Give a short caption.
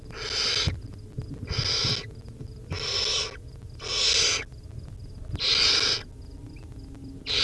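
Barn owl nestling's begging calls.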